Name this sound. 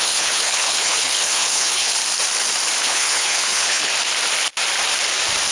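waterfall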